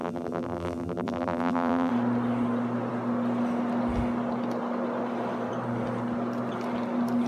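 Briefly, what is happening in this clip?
Rotary floor machine running steadily as it scrubs a carpet with its pad, the motor giving an even, unbroken hum.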